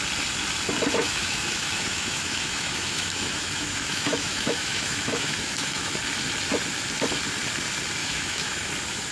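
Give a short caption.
Soft crackles and taps of dry, charred banana leaf as baked fish is pulled apart by hand.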